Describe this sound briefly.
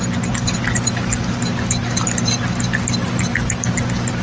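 Gray tabby cat licking and chewing wet turkey pâté.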